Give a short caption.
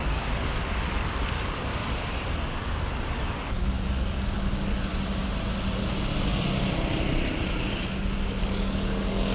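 City street traffic: cars running and passing on a multi-lane road.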